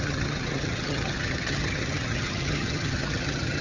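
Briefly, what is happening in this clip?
Steady low rumble of heavy trucks and earth-moving machinery running, with a few faint clicks.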